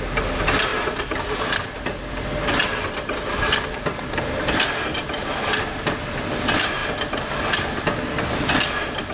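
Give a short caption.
Crimp wire mesh weaving machine running.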